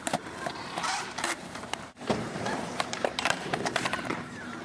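Skateboard wheels rolling on asphalt with a steady rumble, broken by a dozen or so sharp clacks of the board's tail and wheels hitting the ground as flat-ground tricks are popped and landed or missed.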